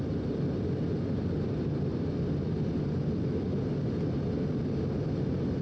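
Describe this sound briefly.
Steady low rumble of an Airbus A319 in flight, heard inside the passenger cabin: jet engine and airflow noise during the climb after takeoff.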